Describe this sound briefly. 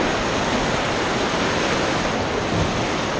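Rushing river water of a whitewater rapid, a steady wash of noise, with wind buffeting the microphone.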